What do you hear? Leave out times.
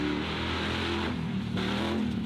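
Off-road race truck's engine revving up and down again and again as it is driven hard through dirt.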